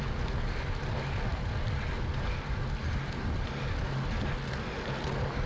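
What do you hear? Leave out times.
Wind rushing over a bicycle-mounted action camera's microphone, with a steady low rumble from riding over pavement.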